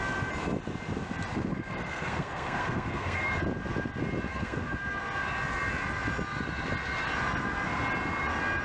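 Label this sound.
siren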